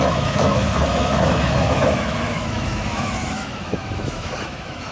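Volvo A30E articulated dump truck's diesel engine running as it drives past, loudest about a second in and then fading. A thin high whine slides down in pitch as it goes by.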